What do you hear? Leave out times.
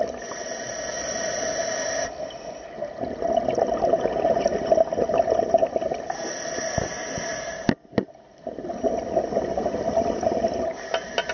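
Scuba diver breathing through a regulator underwater.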